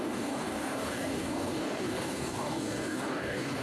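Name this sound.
jet engine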